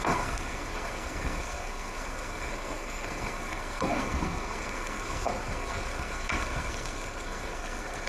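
Chicken balls and sliced cucumber sizzling and bubbling in sauce in a pan, a steady hiss. A spatula stirs them, knocking against the pan four times.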